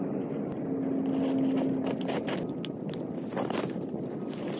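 Crunching steps and movement in snow. A steady low hum lasts about a second and a half near the middle, and a sharper crunch comes a little past three and a half seconds in.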